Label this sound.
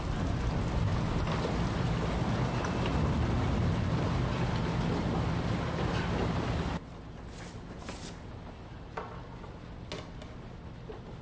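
water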